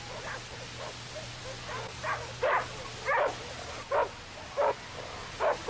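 A dog barking repeatedly: about six short barks, spaced half a second to a second apart, starting about two seconds in, over a low steady hum.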